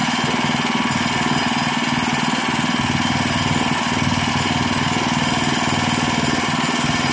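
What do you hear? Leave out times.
Small gasoline engine of a portable bandsaw sawmill running steadily at an even speed.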